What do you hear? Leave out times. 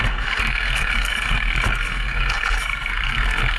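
Raw ride noise of a downhill mountain bike descending a rough trail: a steady rumble of wind and rolling noise on the cameras' microphones, broken by frequent sharp rattles and knocks from the bike over the rough ground.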